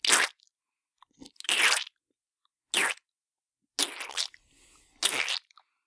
Sound effects > Natural elements and explosions
Squishes for Mud, Fruit, and Blood
Squishing noises made by my own horrible mouth. Useful for mud, fruit, goo, ooze, and all manner of disgusting substances.
swamp, muck, wet, gore, squirting, squishy, disgusting, blood, goo, squirt, ooze, squirming, squirm, vile, squishing, squish, gross, yuck, fruit, yucky, mud